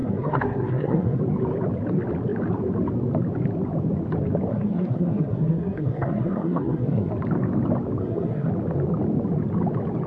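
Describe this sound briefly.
Aquarium water bubbling and gurgling over a steady low rumble, with small bubble pops scattered throughout.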